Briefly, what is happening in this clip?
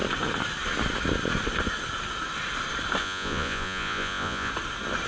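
Narrow-gauge NA class 2-6-2T steam locomotive running along the line, heard from its cab: a steady rumble and rattle with a few sharp clicks.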